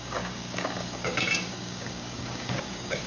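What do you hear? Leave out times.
Steady hum of a hot-air rework station's blower.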